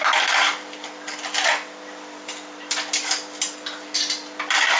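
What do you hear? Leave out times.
Gold foil wrapper of a block of butter crinkling and tearing as fingers peel it open, in irregular bursts.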